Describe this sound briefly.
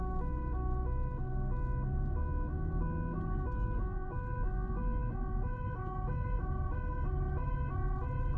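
Police car's two-tone siren heard from inside the car, switching steadily back and forth between a high and a low note over engine and road rumble.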